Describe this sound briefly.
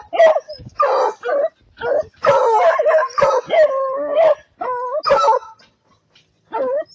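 A pack of hunting hounds barking and baying in quick, overlapping calls at a paca cornered in its dug-out burrow.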